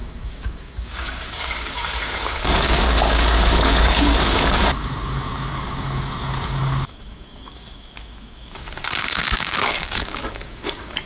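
Kitchen cooking sounds in quick succession: light taps of a cleaver on a wooden board, a couple of seconds of steady sizzling hiss, then about a second of loud crisp crunching near the end.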